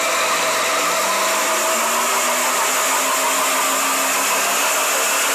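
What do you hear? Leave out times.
Two pickup truck engines running hard under load as the trucks pull against each other on a chain. The sound is loud and steady.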